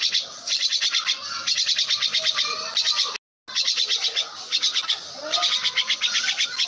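Jungle myna calling: rapid trains of short, high notes, about ten a second, in bouts of a second or so. A brief full silence falls about halfway through.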